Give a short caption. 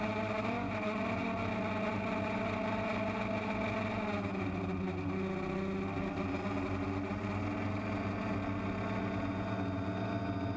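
DJI Phantom quadcopter's motors and propellers whining steadily in flight, several pitches layered together.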